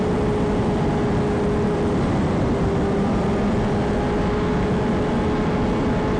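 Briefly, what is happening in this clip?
Straight-piped BMW S1000RR inline-four running at high highway speed under heavy wind noise.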